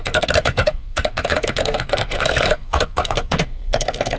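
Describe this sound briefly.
Rapid, continuous computer keyboard typing: a steady stream of key clicks with a few louder clacks scattered through.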